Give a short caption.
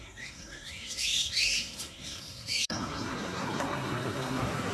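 Many small birds chirping and calling together in dense, overlapping chirps.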